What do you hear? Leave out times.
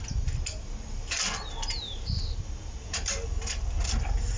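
Scattered light clicks and taps of hand tools against a steel bar clamped in a bench vise as the bar is measured and marked for twisting.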